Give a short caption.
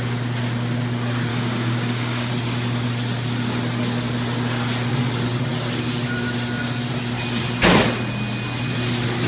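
Fire engine's diesel idling as a steady low hum.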